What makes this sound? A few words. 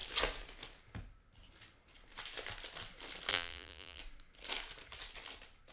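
foil wrapper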